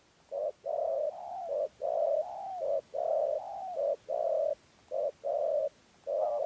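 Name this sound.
dove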